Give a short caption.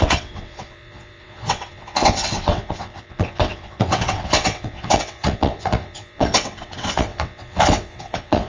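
Hand-cranked rotary food mill being turned over a metal bowl: the blade scrapes and clicks against the perforated disc in irregular strokes as tomatoes are pressed through.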